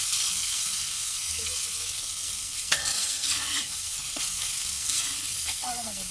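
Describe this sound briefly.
Food sizzling and frying in a large aluminium kadai over a wood fire while it is stirred with a long metal ladle, a steady hiss broken by a few clinks and scrapes of the ladle against the pan.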